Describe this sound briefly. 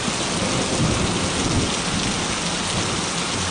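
Heavy rain hissing steadily on a wet street.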